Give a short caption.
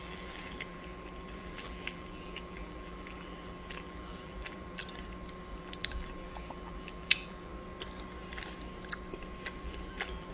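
Close-miked chewing and mouth sounds of a person eating lobster ravioli in lemon butter sauce, with a few sharp clicks here and there.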